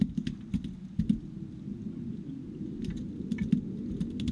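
Irregular sharp clicks and knocks of fishing tackle being handled on a small aluminium boat, over a steady low rumble.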